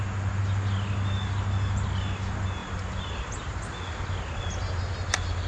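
Creekside outdoor ambience: a steady low hum with short, high chirps that fall in pitch, repeating about once or twice a second, and a single sharp click about five seconds in.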